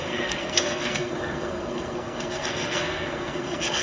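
Chef's knife cutting and scraping along the keel bone of a raw chicken on a plastic cutting board: faint scrapes and small clicks, with a sharper click about half a second in, over a steady low hum.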